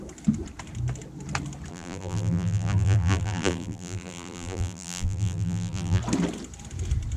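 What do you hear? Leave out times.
Fishing reel being cranked as a small fish is reeled up from the bottom, giving many short clicks and knocks, over a low hum that comes and goes several times.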